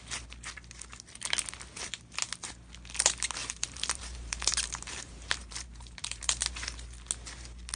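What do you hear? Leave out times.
Clear slime packed with soft cubes being squeezed, pressed and stretched by hand, giving a dense, irregular run of sticky crackles, pops and clicks that comes in louder clusters as the hands press down.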